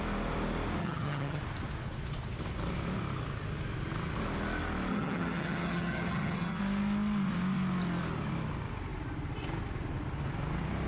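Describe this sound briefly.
Suzuki Raider 150 Fi's single-cylinder engine running under way, its note rising and falling several times as the throttle opens and closes.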